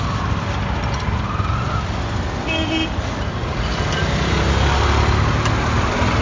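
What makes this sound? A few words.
road traffic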